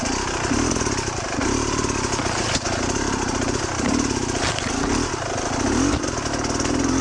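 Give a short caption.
Off-road dirt bike engine revving up and down over and over as the throttle is worked on a tight woods trail.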